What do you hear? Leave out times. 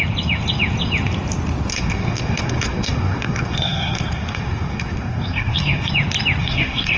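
Eastern chipmunk cracking and chewing peanut shells.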